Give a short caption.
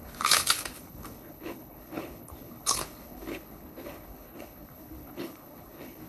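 Close-miked eating by hand.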